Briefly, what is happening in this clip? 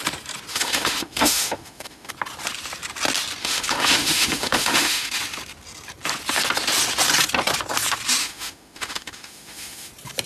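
Thin laser-cut plywood puzzle sheets and their box being handled: irregular rustling and scraping as the sheets slide against each other and the packaging, with scattered light clicks and knocks.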